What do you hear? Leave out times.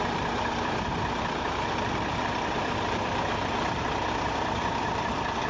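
Volvo FH12 480 tractor unit's 12-litre straight-six diesel running steadily.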